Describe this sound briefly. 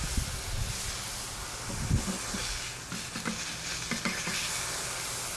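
Thin beef burger patties sizzling on a hot flat-top griddle, just flipped. A metal spatula scrapes and knocks against the griddle surface as it slides under the patties.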